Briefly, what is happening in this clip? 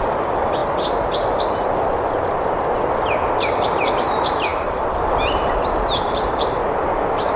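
Several songbirds chirping and trilling in short repeated notes throughout, over a steady rushing background noise.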